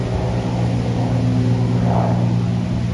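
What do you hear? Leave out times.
Aircraft flying overhead: a steady low engine drone with several held tones.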